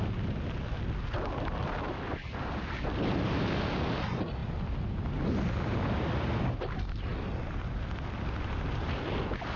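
Freefall airstream rushing over the camera microphone in a loud, steady wind blast, buffeting and rumbling heavily in the low end.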